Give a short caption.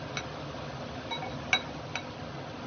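A saucepan of kolak boiling on a gas burner: a steady hiss of flame and bubbling.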